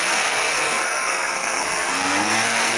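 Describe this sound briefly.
Electric RC model aircraft's motor and propeller running under heavy wind rush.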